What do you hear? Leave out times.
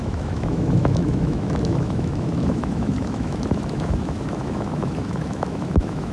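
Heavy rain falling steadily on a dirt track and leaf litter.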